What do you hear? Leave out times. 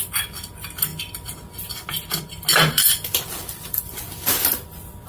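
Metal clinks and knocks of bolts and engine-mount parts being handled while an engine and CVT are shifted into position. There are scattered light clicks throughout.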